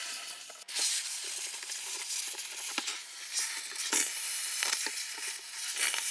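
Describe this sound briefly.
Handheld steam cleaner jetting steam onto an iced-up refrigerator evaporator coil: a steady hiss.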